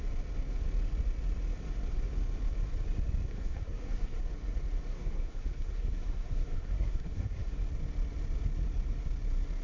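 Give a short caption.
Kawasaki Z400's parallel-twin engine running at a steady cruising speed under a heavy low rumble of wind on the microphone.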